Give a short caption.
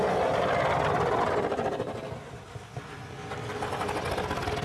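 Fingernails scratching in circles on the lid of a cardboard pizza box, a dense scratching that swells and fades in slow waves.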